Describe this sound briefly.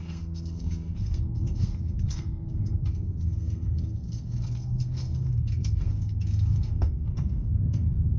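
Scattered metal clicks and clinks from a hand ratchet and bolts being worked on a chrome grille guard, over a steady low rumble.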